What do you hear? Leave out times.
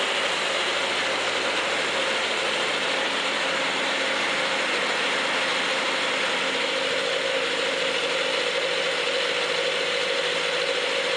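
Kubota B3030 compact tractor's three-cylinder diesel running steadily, with a whirring, gear-like mechanical sound and a steady hum.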